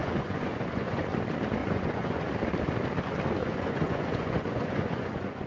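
Steady rain falling in a forest, an even rushing hiss that fades out near the end.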